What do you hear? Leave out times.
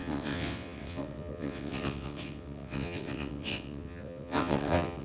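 Ice cubes tipped from a metal scoop into stainless steel cups, clattering against the metal in several bursts.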